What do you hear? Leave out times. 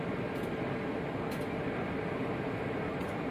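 Train of passenger coaches rolling past on the track.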